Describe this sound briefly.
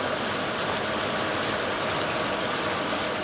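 Heavy diesel construction machinery running steadily: a concrete mixer truck discharging concrete down its chute into a steel pile casing.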